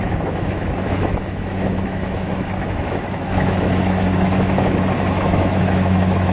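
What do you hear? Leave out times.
Kubota DC-70 Plus combine harvester's diesel engine and threshing machinery running under load, a steady mechanical din.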